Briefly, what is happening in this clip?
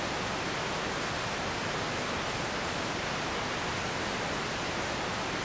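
Steady hiss of static noise, like a television tuned to no channel.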